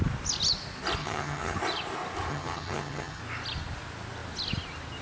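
Small birds chirping in short calls, with wind gusting on the microphone in low rumbling bursts.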